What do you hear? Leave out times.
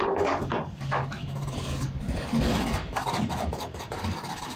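Sandpaper rubbing by hand over a small carved wooden sculpture, in irregular scraping strokes.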